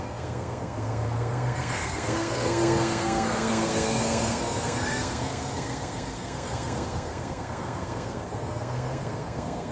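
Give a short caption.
A small propeller airplane's engine droning as it flies low past.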